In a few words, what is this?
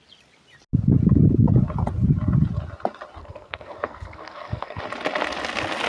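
bicycle tyres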